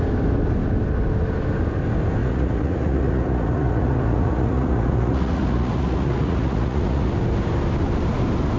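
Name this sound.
outboard motor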